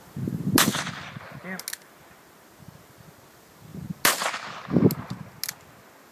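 Two handgun shots about three and a half seconds apart, each followed by a short echoing tail. A fainter sharp knock follows about a second after each shot.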